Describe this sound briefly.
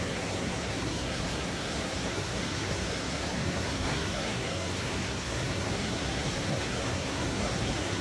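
Kaaterskill Falls waterfall: a steady, even rush of falling water.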